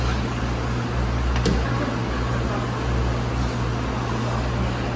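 Steady low electrical hum with fan-like noise from the room's appliances, and a single light click about one and a half seconds in.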